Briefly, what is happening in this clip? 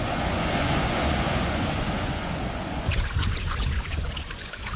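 Sea surf washing onto a beach, with wind buffeting the microphone.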